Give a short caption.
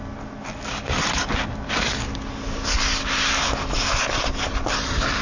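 Handling noise from a partly dismantled laptop keyboard on cardboard.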